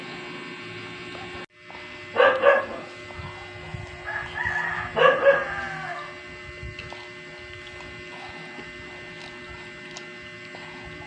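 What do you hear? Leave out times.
A dog calling a few times.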